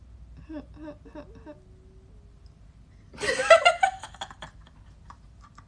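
A few soft voice sounds, then two women burst into loud laughter about three seconds in, fading into smaller giggles.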